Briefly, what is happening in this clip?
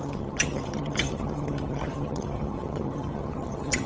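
A person chewing a mouthful of food close to the microphone: irregular small wet mouth clicks over a steady low hum.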